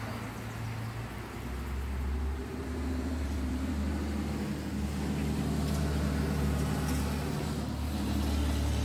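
Low, steady drone of a motor vehicle's engine running, dropping in pitch about a second in.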